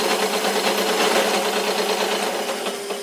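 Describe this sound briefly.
Metal lathe running and turning down the steel end of a tractor-trolley axle tube.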